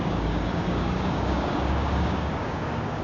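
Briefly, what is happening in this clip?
Road traffic.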